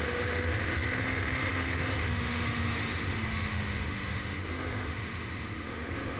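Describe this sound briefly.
Honda XR 250 Tornado's single-cylinder four-stroke engine ridden hard, its revs climbing and dropping again and again as it pulls through the gears.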